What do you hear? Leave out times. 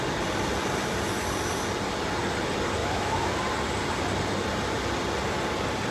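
Steady exhibition-hall background noise: machinery and ventilation running, with a faint hum.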